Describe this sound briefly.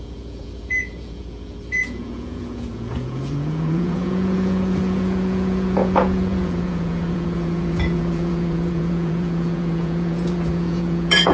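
Microwave oven started: three short keypad beeps.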